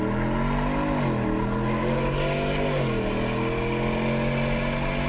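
Shelby F-150's V8 engine and exhaust pulling hard under acceleration, heard from inside the cab. The engine note climbs, drops at an upshift about half a second in and again about two and a half seconds in, then climbs slowly through the next gear.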